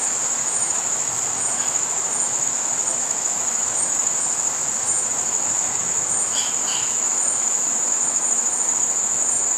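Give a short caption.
Crickets trilling steadily in a continuous high-pitched chorus, with a few brief high chirps cutting through it now and then.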